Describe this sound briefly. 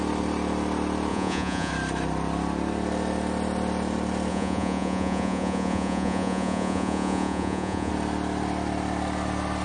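Briggs & Stratton 21 hp Vanguard V-twin engine running steadily, driving the hydraulic pump of a vertical log splitter as the wedge moves down the beam. Its pitch steps down and back up a few times.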